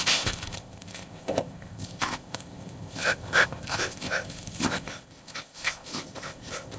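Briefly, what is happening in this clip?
Kitchen knife chopping vegetables and herbs on a bamboo cutting board.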